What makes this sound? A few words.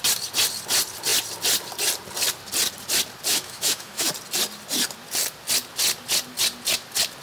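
fish scaler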